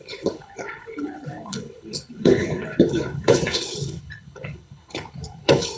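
A metal ladle scraping and knocking inside a metal cooking pot, in a string of sharp, irregular clanks.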